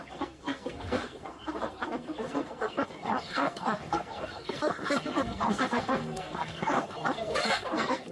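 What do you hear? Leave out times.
A flock of chickens clucking and calling busily as they feed.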